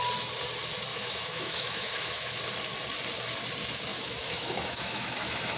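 Hot cooking oil sizzling steadily in an iron kadhai, with one light tap near the end.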